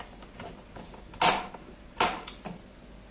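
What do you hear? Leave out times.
Irregular clicks and light knocks of a small screwdriver and screws working on a laptop's plastic bottom case during reassembly, about fifteen in all with pauses between them.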